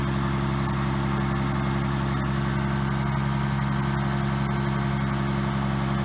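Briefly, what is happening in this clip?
Caterpillar 3126 turbo-diesel of an M1084A1 cargo truck idling steadily.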